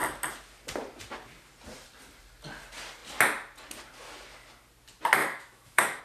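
Table-tennis ball clicking off paddles and bouncing on the table in a rally: sharp taps at uneven intervals, a loud hit about three seconds in, a quieter stretch after it, then quicker taps near the end.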